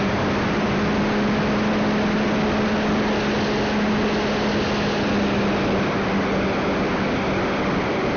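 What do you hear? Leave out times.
Electric motor and propeller of an E-flite Wildcat RC warbird heard from an onboard camera behind the prop: a loud, steady rush of prop wash and wind over a motor whine.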